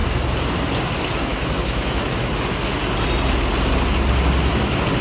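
Heavy rain falling steadily onto wet brick paving, with a few sharper drips.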